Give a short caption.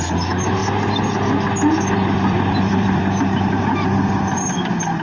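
Caterpillar D6R XL bulldozer's diesel engine running.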